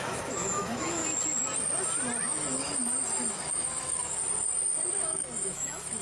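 A diesel fire engine running on the road, with a person's voice talking over the vehicle noise.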